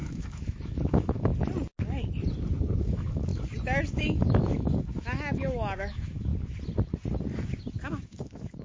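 Steady rumbling noise on a handheld phone's microphone during a walk. There are a few short voice-like sounds in the middle, and the sound drops out briefly about one and a half seconds in and again just before the end.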